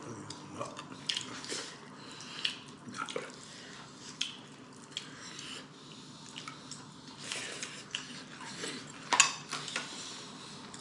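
Spoons and plates clinking as people eat: scattered light clinks and taps, with a sharper cluster about nine seconds in.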